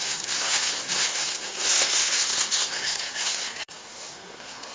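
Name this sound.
knife whittling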